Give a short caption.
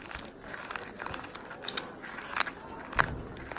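Cat chewing raw chicken feet, the bones cracking and crunching in sharp, irregular clicks, with a couple of dull low thumps.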